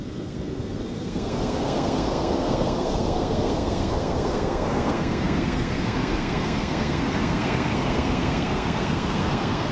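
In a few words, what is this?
ocean surf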